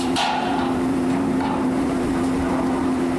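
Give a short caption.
Construction-site machinery running with a steady drone of two held low tones.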